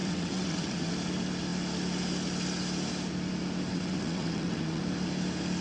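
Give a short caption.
Excavator's diesel engine running at a steady speed, a constant low hum.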